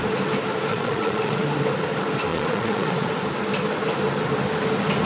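Steady machine hum and hiss with a constant mid-pitched tone, like a running fan or cooling unit.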